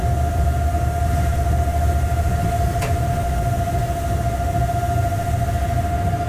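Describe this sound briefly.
Inside the cab of a locomotive running light along the track.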